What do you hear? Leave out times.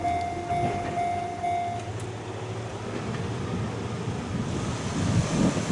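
Ohmi Railway electric train running on the line.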